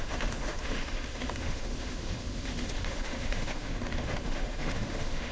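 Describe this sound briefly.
Mountain bike rolling fast over a dirt single-track trail: a steady rumble of tyres on packed dirt with constant rattling and small clicks from the bike as it goes over roots and bumps.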